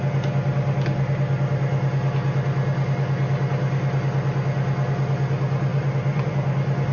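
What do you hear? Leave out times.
Boxford AUD Model A metalworking lathe running steadily with no work in the chuck: a constant low hum from its motor and headstock gearing, with a few faint ticks.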